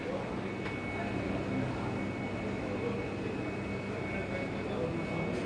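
Steady hum and whir of machinery, with a thin high whine running through it.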